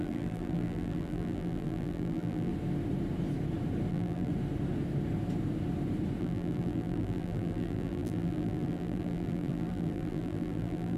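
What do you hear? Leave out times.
Steady cabin roar of a Boeing 787-8 climbing out, heard from a window seat beside its Rolls-Royce Trent 1000 turbofan. Rushing air and engine noise is overlaid with a steady hum of a few fixed tones.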